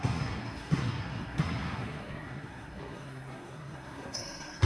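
Volleyball impacts: three sharp thuds about 0.7 s apart in the first two seconds, then a louder hit near the end, with a short high squeak just before it.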